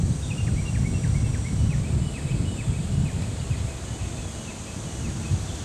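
Wind buffeting the microphone in an irregular low rumble, with a bird calling in quick, short falling chirps, about three a second, over a faint steady high hiss.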